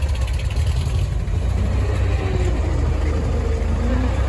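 Truck engine running steadily, a deep, even low-pitched sound, with faint tones rising and falling a little in the second half.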